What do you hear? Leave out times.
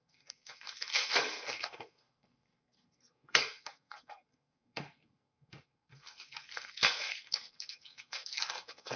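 Trading cards handled and sorted by hand: five spells of papery rustling and sliding as the cards are flipped through, with light clicks and taps between them.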